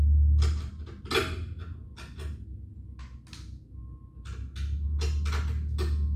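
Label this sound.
cordless drill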